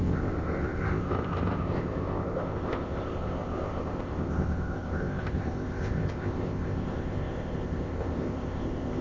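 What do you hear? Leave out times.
Yamaha R15 V3's 155 cc single-cylinder engine running at high revs under full throttle, its note slowly climbing as the bike accelerates.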